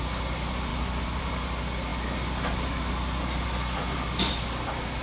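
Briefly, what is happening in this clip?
Motorised folding gate moving its panels, a faint motor whine over a steady low hum.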